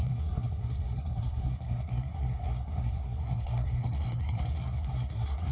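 Drag-race station wagon on slicks running at a loud, steady low idle with an uneven pulse as it rolls away slowly.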